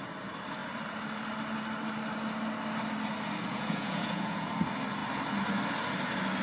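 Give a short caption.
John Deere 6215R tractor's six-cylinder diesel engine running steadily under working load, growing louder as the tractor comes closer and passes. Its note shifts in pitch a few times.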